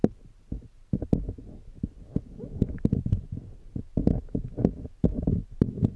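Muffled underwater rumbling and irregular low thumps picked up by a submerged camera, with scattered sharp clicks throughout.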